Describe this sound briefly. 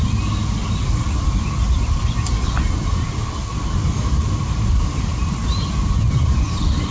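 Wind buffeting the microphone in gusts, over a steady cicada drone and a few faint bird chirps.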